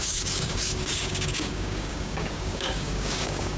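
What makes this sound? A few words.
rubbing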